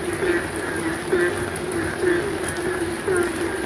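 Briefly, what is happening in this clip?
Rain falling steadily.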